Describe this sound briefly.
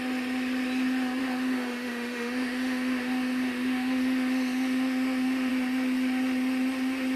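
Emjoi countertop blender's motor running steadily on its setting, blending a watery mix of tomato, garlic, chili powder and herbs into a spice paste.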